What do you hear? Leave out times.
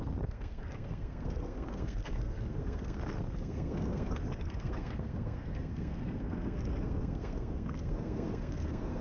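Wind rushing over the microphone of a mountain bike's on-board camera at speed, with the tyres rumbling over the dirt trail and scattered clicks and rattles from the bike.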